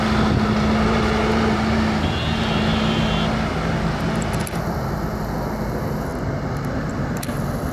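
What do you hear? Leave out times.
Road traffic noise: a steady vehicle engine hum.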